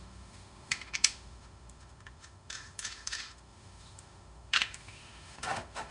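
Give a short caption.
Irregular clicks, clinks and knocks of hand tools and small metal parts, with a few longer rattling stretches, as a motorcycle's front fender and its brackets are unbolted and taken off.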